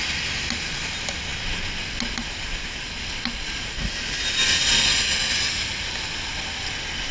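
Steady hiss of wind and surrounding traffic on a bicycle-mounted camera, swelling for a moment about halfway through. A handful of sharp clicks and knocks, the loudest about two seconds in, come from the bicycle and camera jolting over cobblestones.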